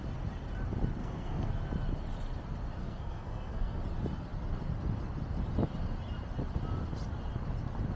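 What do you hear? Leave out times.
Low, steady engine and road rumble of a taxi driving through city traffic, with a few short pitched sounds from the traffic around it.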